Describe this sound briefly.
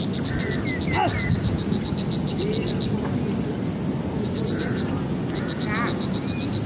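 Outdoor wildlife ambience.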